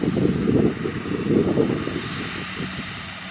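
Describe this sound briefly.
Kubota DC-70 rice combine harvester's diesel engine and threshing machinery running steadily while harvesting.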